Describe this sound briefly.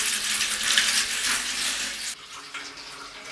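Water running from a kitchen tap into a sink.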